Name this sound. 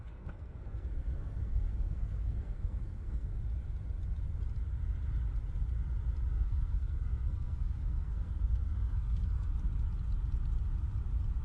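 air rifle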